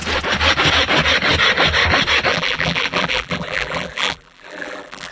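Hand saw cutting through a tree branch in quick, even back-and-forth strokes that stop about four seconds in.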